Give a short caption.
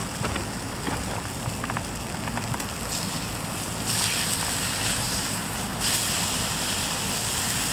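Lamb ribs sizzling in a pan over a gas burner.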